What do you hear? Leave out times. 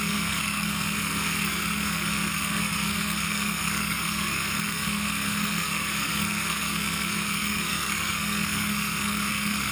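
Remos G3/600 light sport aircraft's engine and propeller droning steadily in cruise flight, heard from outside the cabin with a strong steady hum and no change in pitch.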